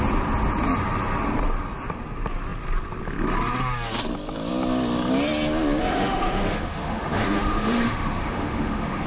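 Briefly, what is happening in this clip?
Dirt bike engine heard from on board while riding a motocross track.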